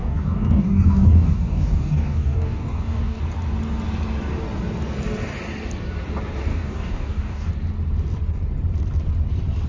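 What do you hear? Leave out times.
Car cabin noise while driving: a steady low engine and road rumble.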